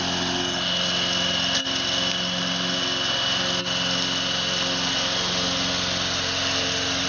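John Deere X730 lawn tractor's Kawasaki V-twin engine running steadily at full throttle while the tractor drives and mows with the deck blades engaged.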